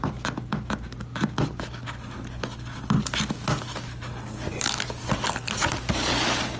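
A seal sticker being picked at and peeled off a cardboard box, with fingernails scratching and tapping on the cardboard. There are many sharp clicks throughout, and a longer stretch of peeling and tearing about four and a half to six and a half seconds in.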